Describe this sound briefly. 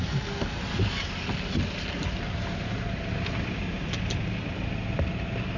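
Low steady rumble of a car's engine and tyres heard inside the cabin as it creeps forward.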